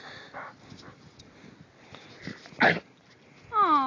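A dog working through deep snow, with faint snuffling and rustling. One loud, very short blast of sound from the dog comes about three seconds in. A drawn-out whine with a wavering pitch starts just before the end.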